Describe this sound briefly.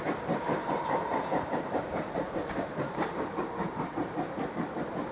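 GWR 0-6-0 pannier tank steam locomotive working.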